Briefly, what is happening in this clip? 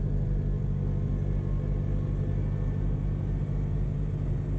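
Tractor engine running at a steady road speed, heard from inside the cab: an even low drone with a faint higher whine above it.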